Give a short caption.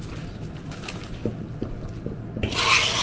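Batter being stirred and scraped in a plastic mixing bowl.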